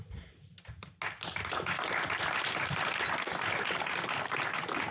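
Audience applauding: the clapping starts abruptly about a second in and dies away near the end.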